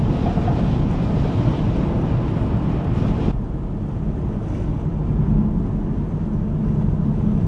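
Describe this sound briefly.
Strong blizzard wind blowing across the microphone, mixed with the steady noise of vehicles on a snowy highway.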